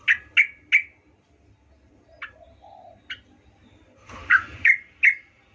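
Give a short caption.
Yellow-vented bulbul (trucukan) giving short, sharp call notes.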